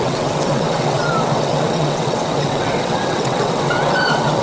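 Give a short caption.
Birds coming in to roost, calling faintly and now and then: a handful of short, separate calls over a steady low hiss.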